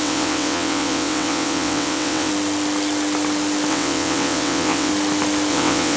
Romania - Electrical station on the side of the road
Recording electricity on the side of the road, cars pass by and a horse-drawn carriage.